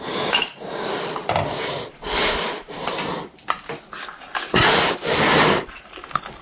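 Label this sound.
potato ricer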